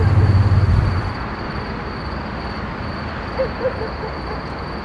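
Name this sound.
car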